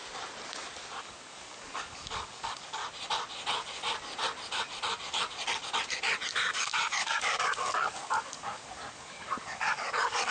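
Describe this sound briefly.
Springer spaniel panting hard from running, with quick, rasping breaths.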